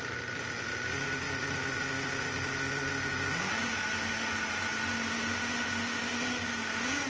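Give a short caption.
4.8cc two-stroke nitro glow engine of an FS Racing 31801 1/8-scale monster truck running with its wheels off the ground. It idles with repeated throttle blips that send the revs up and back down several times.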